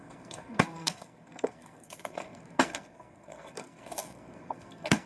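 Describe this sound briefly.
Plastic water bottle repeatedly flipped and landing on a hard surface.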